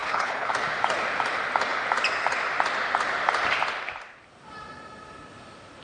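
A table tennis rally: the celluloid-type plastic ball clicks off rackets and table in a quick, even rhythm of about three hits a second over a steady hiss. The rally ends and the clicks stop about three and a half seconds in.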